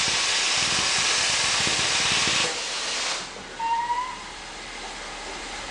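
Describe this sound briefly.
Stanier Black Five steam locomotive No. 5305 standing with its safety valves blowing off.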